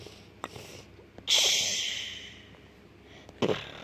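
A person's breath close to the microphone: a hissing exhale about one and a half seconds in that fades over about a second, and a shorter, sharper breath about three and a half seconds in.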